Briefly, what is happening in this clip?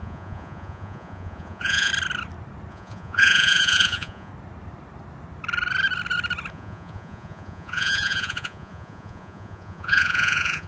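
Raccoon calling over and over.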